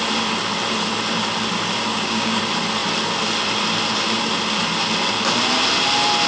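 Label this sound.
blender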